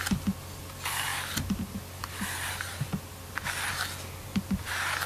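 Wire-pin slicker brush drawn through a cat's fur: a soft brushing swish about once every second and a quarter, five strokes in all.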